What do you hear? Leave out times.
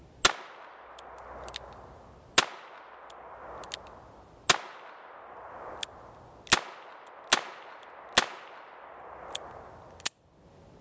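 A Smith & Wesson Model 64 revolver firing .38 Special rounds.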